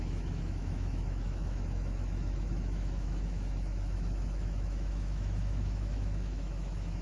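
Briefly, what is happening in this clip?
Steady low engine rumble and rushing road-and-water noise inside the cab of a vehicle driving through deep floodwater.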